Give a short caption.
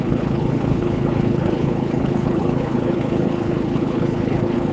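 Harbor Freight Predator 3500 inverter generator's single-cylinder engine running steadily under a load of about 1,750 watts, a steady even drone.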